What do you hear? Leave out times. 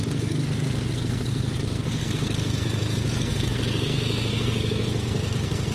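Small four-stroke engine of a motorized beer-crate kart idling steadily on a stand, being run to warm the oil for an oil change after a head gasket replacement.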